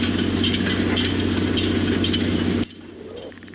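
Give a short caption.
Tractor engine running steadily under load while a towed steel tillage or planting implement rattles and clinks rapidly over the field.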